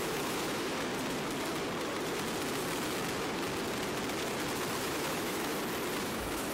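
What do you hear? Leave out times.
A fireworks display going off continuously: dense bangs and crackle run together into one steady, loud noise with no gaps between shots.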